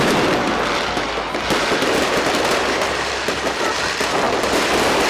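Fireworks display: aerial shells bursting overhead in a dense, unbroken barrage of loud bangs and rapid crackling.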